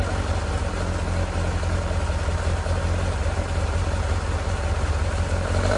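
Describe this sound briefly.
Ford Pinto 2.1-litre four-cylinder race engine on Weber carburettors and an Ashley three-piece exhaust manifold, running loudly on an engine dyno.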